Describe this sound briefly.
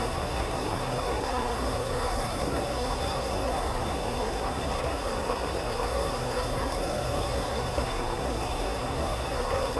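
Steady drone of a B-52 bomber's jet engines heard from inside the aircraft in flight, with a constant high whine over it.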